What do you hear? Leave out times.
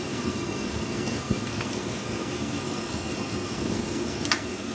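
Steady low mechanical hum, with a few faint metallic clicks from wrenches turning the bolt that draws up a rivnut.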